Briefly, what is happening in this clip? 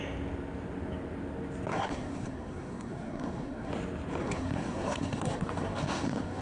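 Close handling of a plastic baby doll and its clothes: soft rustling with a few sharp clicks and light knocks.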